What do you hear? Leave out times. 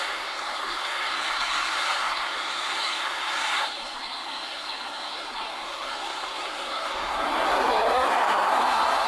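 Double-headed steam train, GWR Large Prairie tank engine and Manor-class 4-6-0, running past with its coaches.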